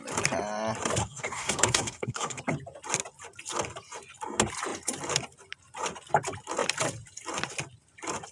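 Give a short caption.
Fishing handline being hauled in hand over hand on a small boat: a steady run of irregular knocks, clicks and rubbing from the hands and line.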